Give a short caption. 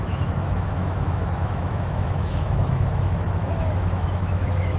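Outdoor ambience: short, scattered bird chirps, faint, over a steady low hum.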